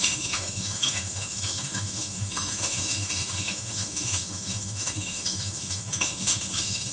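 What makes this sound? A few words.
frying pork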